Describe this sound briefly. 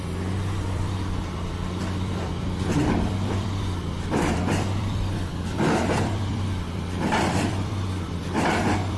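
Diesel engine of a MAIT HR 180 hydraulic rotary piling rig running steadily under load as it bores a pile with its kelly bar and auger. Sharp metal clanks come now and then.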